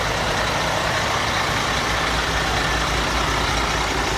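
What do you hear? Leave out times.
Scania R440's 13-litre inline-six diesel idling steadily, heard from beside the cab.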